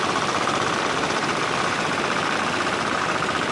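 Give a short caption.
Boat engines running steadily as motorised fishing boats cross open sea.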